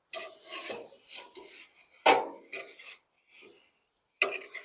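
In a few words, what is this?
pizza peel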